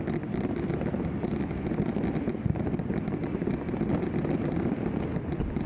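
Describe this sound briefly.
Many fireworks going off at once: a dense, unbroken crackling and popping of explosions.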